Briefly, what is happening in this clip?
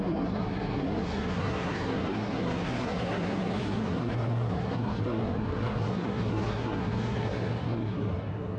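Pack of V8-powered dirt-track Sportsman stock cars racing around the oval, their engines blending into one steady, loud drone.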